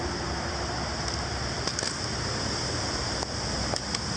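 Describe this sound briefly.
Steady roar of highway traffic passing beneath a caged footbridge, with a few light clicks.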